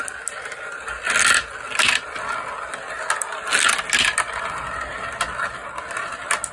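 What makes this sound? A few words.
marble run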